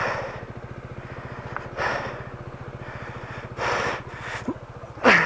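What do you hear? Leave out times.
A Honda ADV scooter's single-cylinder engine idling steadily while the bike lies on its side. Over it come five heavy breaths and strained grunts.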